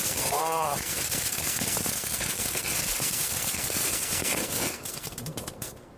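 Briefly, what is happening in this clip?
Lesli Red Blink firework fountain burning: a steady spraying hiss packed with rapid crackling and popping from its red strobe stars.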